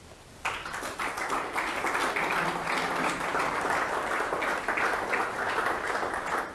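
Audience applauding, starting under half a second in as a dense patter of many hands clapping and easing off near the end.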